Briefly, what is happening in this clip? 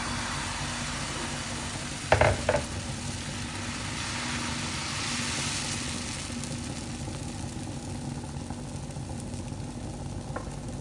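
Pancake batter sizzling as it is poured into a hot, unoiled non-stick frying pan over a gas burner.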